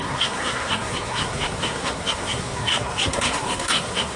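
Honeybees humming over an opened hive, with a fast, even rhythm of soft ticks of about seven a second running through it.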